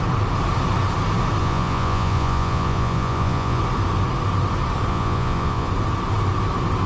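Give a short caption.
Steady rush of air over a DG303 sailplane in flight, heard inside the cockpit, with a constant low rumble and an even band of higher noise.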